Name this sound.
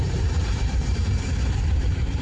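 jet engine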